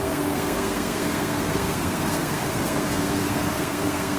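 Steady rushing drone of commercial kitchen equipment, with a constant low hum under it.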